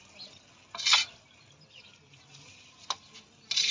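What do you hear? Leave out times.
A spatula scraping and clanking against a metal wok as fenugreek leaves are stirred and fried: about half a dozen irregular strokes.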